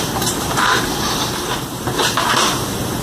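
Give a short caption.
Crisp crunches from biting into and chewing a crispy-shelled Cheeseburger Melt. There are a few sharp crackles.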